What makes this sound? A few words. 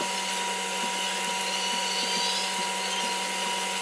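stippling tool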